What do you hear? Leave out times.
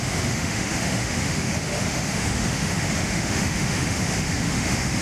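Muddy floodwater rushing past in a violent torrent, a loud, steady rush of water noise.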